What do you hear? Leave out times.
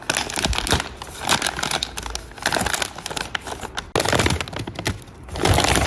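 Wire whisk beating runny batter in a plastic bowl.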